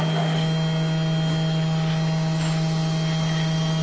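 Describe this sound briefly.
Small desktop PCB milling machine humming steadily.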